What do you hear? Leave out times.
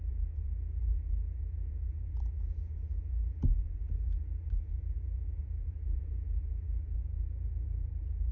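A steady low background rumble.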